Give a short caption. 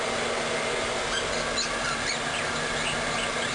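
Hair dryer blowing steadily.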